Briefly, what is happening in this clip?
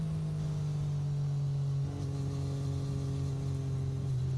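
Exhaust note of the 2017 Triumph Street Triple 765R's 765 cc inline three-cylinder engine through an SC Project SC1-R titanium exhaust, with no wind noise.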